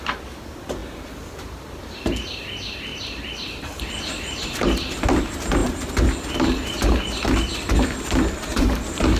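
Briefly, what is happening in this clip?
A small bird chirping in short repeated trills.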